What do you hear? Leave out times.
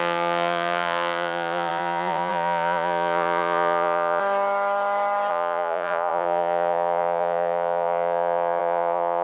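Opel Kadett GSi race car's four-cylinder engine at full throttle, passing and accelerating away, its note rising through the gears.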